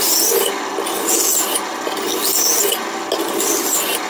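Steel nakiri blade stroked across a 1200-grit Sharpal diamond whetstone, a scraping hiss with each pass at about one pass a second, with a few light clicks: the final, finer grit refining the edge.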